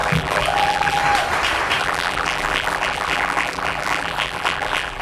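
Audience applauding with many hands clapping, one voice calling out briefly about half a second in; the clapping dies away near the end.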